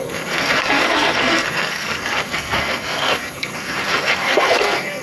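Baitcasting reel being cranked to bring in a hooked bass, over uneven water noise around the boat.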